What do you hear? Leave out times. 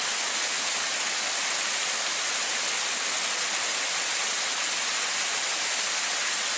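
Steady rushing of flowing river water, an even hiss with no change.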